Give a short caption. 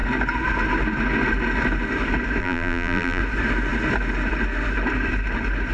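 Dirt-track race car's engine running steadily under the driver, heard from inside the cockpit, with no sharp revving or impacts.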